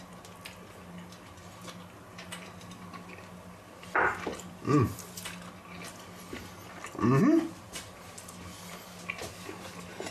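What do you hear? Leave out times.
A person eating a chicken burger off a plate: scattered small clicks of chewing and of the plate over a faint steady hum.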